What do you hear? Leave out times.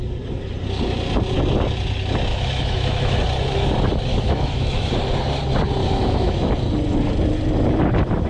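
Skid-steer loader's engine running as the machine drives out, a steady hum with a whine that shifts in pitch.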